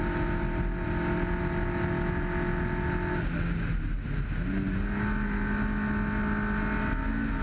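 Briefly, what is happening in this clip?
A 1991 Honda CRX's twin-cam ZC four-cylinder engine working hard on a rally stage.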